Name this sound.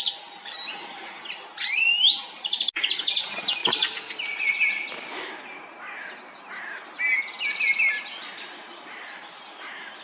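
songbirds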